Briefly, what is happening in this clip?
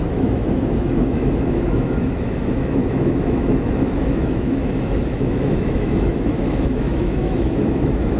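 Shinkansen train moving slowly alongside the platform: a steady loud rumble with a wavering hum.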